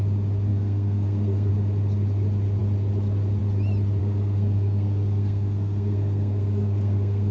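Steady drone of a Sukhoi Superjet 100's SaM146 turbofans and rushing air, heard from inside the passenger cabin during the climb after take-off: a deep, even hum with steady tones above it and no change in level.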